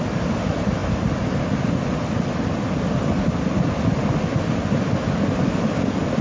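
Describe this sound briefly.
Flash-flood water rushing and churning down a rocky creek bed.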